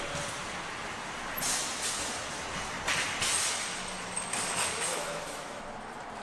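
Metal shopping cart rattling and clattering as it is pushed fast on its casters across a concrete floor and out over asphalt, with a few louder rattles about one and a half and three seconds in.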